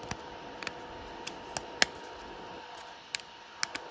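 Scattered light clicks and ticks of a 3D-printed plastic twist-lock disc being twisted and handled in the fingers, the sharpest about two seconds in, over a faint steady hum.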